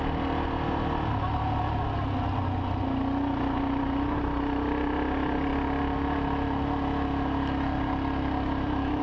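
Yamaha TT-R250 dirt bike's single-cylinder four-stroke engine running steadily under way. Its pitch drops slightly about a second in and then holds.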